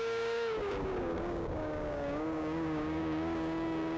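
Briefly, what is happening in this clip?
Micro sprint car engine at race speed, heard from the cockpit.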